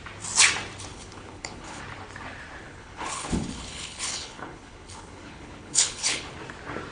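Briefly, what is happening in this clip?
Hands handling a car remote-start wiring harness and a roll of black cloth harness tape.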